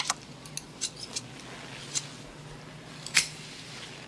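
Barber's scissors snipping hair: a scattered run of short, sharp snips at an irregular pace, the last one the loudest.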